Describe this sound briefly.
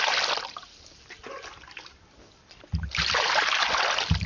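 A few sharp knife knocks on a wooden chopping block as a fish is cut.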